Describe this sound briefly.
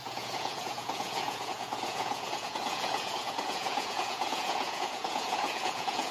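Passenger coaches of an express train rushing past close by at speed: a loud, steady rumble of wheels on rails, with the clatter of wheels over rail joints.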